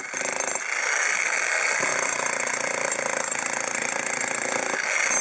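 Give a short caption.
Arksen 1500W electric demolition hammer running with its chisel bit driven into a concrete slab, breaking it up. It hammers steadily, with a few short breaks as the bit is lifted and reset.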